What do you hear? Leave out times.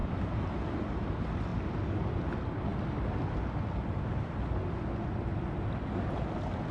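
Steady rush of wind and water as a small chemical tanker passes close by, its bow wave washing, with a faint steady hum from the ship underneath.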